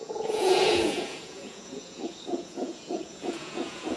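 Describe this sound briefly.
African elephant calls.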